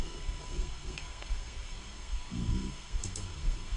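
A few sharp computer mouse clicks: two close together about a second in, another a little earlier and one more near the end. A brief low murmur of a voice comes between them.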